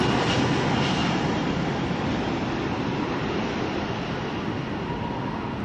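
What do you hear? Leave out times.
Airbus A320-200 jet airliner flying past low on approach with its gear down.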